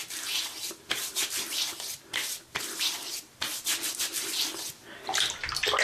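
Wet hands rubbing pre-shave into a stubbled face: a run of quick, repeated rubbing strokes with a few short pauses.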